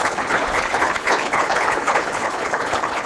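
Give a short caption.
An audience applauding. A dense patter of many hands clapping starts suddenly and holds steady.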